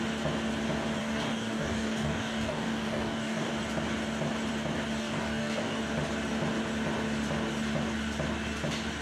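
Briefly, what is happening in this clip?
Old stationary diesel engine running steadily at a constant speed, a loud, even mechanical rhythm.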